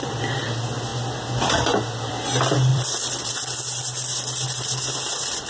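Crinkling and scraping of a crumpled plastic work sheet as a metal ruler is slid under a polymer clay piece to lift it: a few clicks about one and a half seconds in, then dense, fast crackling from about halfway through, over a faint low hum.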